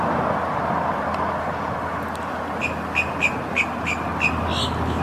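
A bird giving a quick run of about six short, high chirps, starting about two and a half seconds in, over a steady rushing background.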